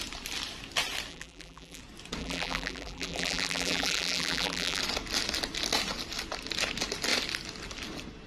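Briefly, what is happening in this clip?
Clear plastic bag rustling and crinkling as two monkeys paw at and tug on it, in irregular bursts.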